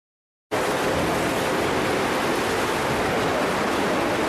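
Steady splashing of several swimmers doing laps in an indoor swimming pool, an even watery wash that starts abruptly just under a second in after a brief silence.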